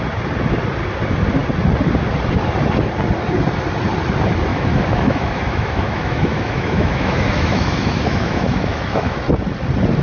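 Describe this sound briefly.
Steady road and traffic noise heard while moving at speed along a highway, with wind buffeting the microphone.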